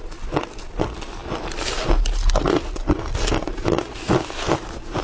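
Close-up crunching of a mouthful of shaved ice being chewed, about two crisp crunches a second. A metal spoon scrapes and digs through the ice in the bowl in the second half.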